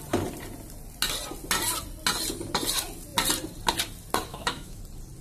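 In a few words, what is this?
wok stir-frying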